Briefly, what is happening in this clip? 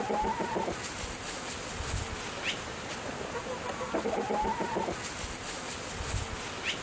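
Domestic chickens clucking.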